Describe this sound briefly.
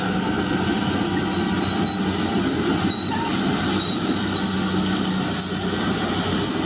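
Diesel engines of a Kobelco crawler excavator and a BEML crawler bulldozer running under load in a steady drone.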